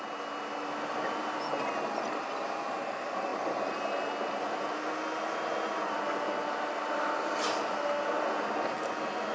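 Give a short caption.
Car driving, heard from inside the cabin: steady engine and road noise, with the engine note drifting gently up and down as the speed changes, and a few sharp clicks.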